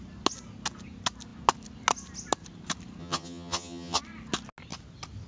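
Wooden pestle pounding chili in a small bowl: sharp wooden knocks in a steady rhythm of about two and a half a second, with a brief break near the end.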